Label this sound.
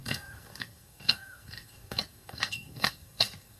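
footsteps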